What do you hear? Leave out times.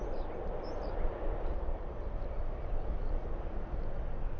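Airbus A319-114's CFM56 jet engines running with a steady roar during its landing, with a low rumble underneath. Faint short bird chirps sound over the top.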